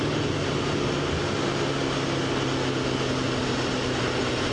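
Suzuki GSX-R motorcycle engine running at a steady cruise, heard from the pillion seat under heavy wind rush; its note drops slightly about a second in, then holds.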